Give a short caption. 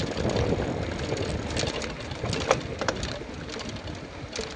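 Bicycle rolling along a concrete road.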